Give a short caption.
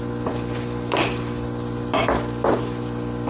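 A wooden spatula stirs cooked rice with chicken and vegetables in a stone-coated frying pan, making a handful of short scrapes and knocks against the pan.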